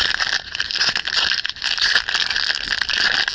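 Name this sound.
card pack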